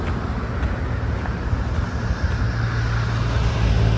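Road traffic on the adjacent road: a steady low rumble of passing cars, with a deeper engine hum growing louder near the end as a vehicle approaches.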